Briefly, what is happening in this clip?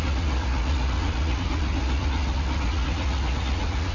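A boat's engine running steadily at constant speed, a loud, deep, unchanging drone.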